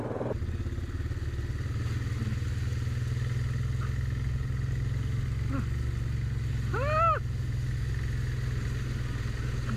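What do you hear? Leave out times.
Yamaha 700 ATV's single-cylinder engine running steadily at low trail speed as it drives through a shallow, rocky creek.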